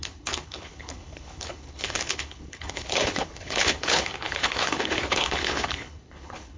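Wrapping on a small gift-wrapped package crinkling and tearing as it is opened by hand, in irregular rustling bursts that are loudest about halfway through.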